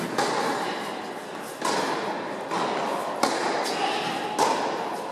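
Tennis ball struck back and forth by rackets in a rally, a sharp hit about every second, each hit echoing in the large indoor hall.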